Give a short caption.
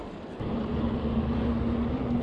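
Riding noise from a bicycle on the move: a continuous rushing rumble of wind and rolling tyres.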